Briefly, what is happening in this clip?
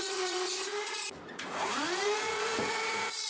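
Flex-shaft rotary tool with a sanding drum, sanding the seams of 3D-printed plastic parts: a steady high whine over a sanding hiss.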